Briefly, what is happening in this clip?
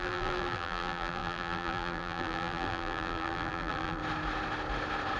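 Kawasaki Z800's inline-four engine running at a steady cruise, with wind rushing over the microphone.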